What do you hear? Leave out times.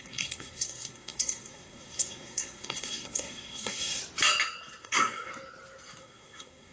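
Irregular small clicks, crinkles and rustles of kittens playing and toys being handled in a kitten pen.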